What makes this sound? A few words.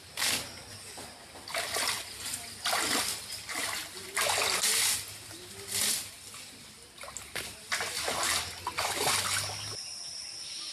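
water splashing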